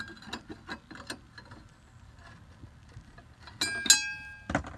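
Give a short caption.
Scattered light clicks and knocks over a steady low rumble.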